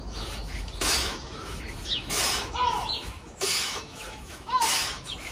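Short, hissy exhaled breaths in a steady rhythm, one about every second and a quarter, each forced out on a kettlebell swing. Small birds chirp faintly between them.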